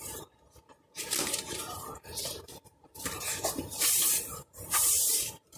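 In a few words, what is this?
packaging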